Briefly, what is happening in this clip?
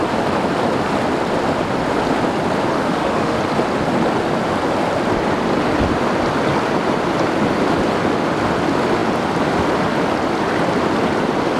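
Rushing water of a rocky mountain stream tumbling over stones and small cascades, a steady loud rush.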